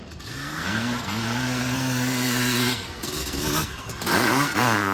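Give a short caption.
Dirt bike engine at full throttle on a hillclimb: the revs climb and hold high.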